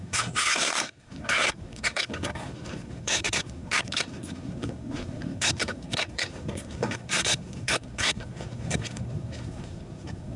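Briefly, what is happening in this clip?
Cordless drill driving long screws into 1x4 planks on 2x4s.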